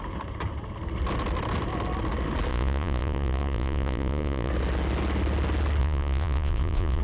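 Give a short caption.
Moto Guzzi sidecar outfit's V-twin engine running under way, heard from the sidecar, with a steady low drone over a constant rush of noise.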